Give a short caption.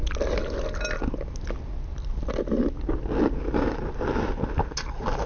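Close-up chewing of Cap'n Crunch's Christmas Crunch cereal in milk: a run of irregular crisp crunches, with a metal spoon scraping in a glass bowl.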